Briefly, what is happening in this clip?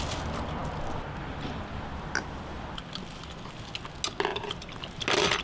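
Eating sounds at a table: light clinks of glasses, dishes and chopsticks.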